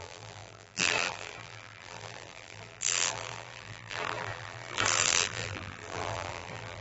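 A man breathing hard with sharp, forceful exhalations roughly every two seconds, the loudest about a second in, about three seconds in and around five seconds in, with softer breaths in between.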